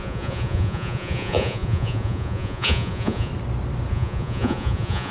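A spatula scraping cookie dough around a stainless-steel stand-mixer bowl, with four sharp clinks against the metal, the loudest about two and a half seconds in.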